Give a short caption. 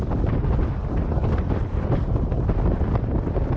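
Strong wind buffeting the microphone on a beach: a loud, steady low rumble that rises and falls with the gusts.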